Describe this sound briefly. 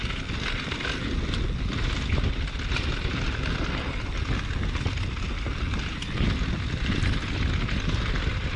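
Downhill mountain bike ridden fast over a dirt trail: a steady rumble of wind on the body-mounted camera's microphone and tyres on dirt.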